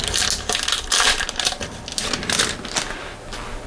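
Foil trading-card pack wrapper crinkling as it is handled and the cards are pulled out, with one louder crinkle about a second in.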